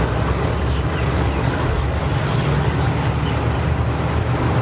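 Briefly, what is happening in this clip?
A bass boat's outboard motor runs steadily under power while the boat is driven up onto its trailer.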